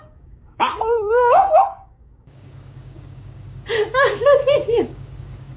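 French bulldog vocalizing: a short yelp at the start, then a wavering, howl-like call about a second in that lasts about a second. Near the end comes a quick run of about six short high calls.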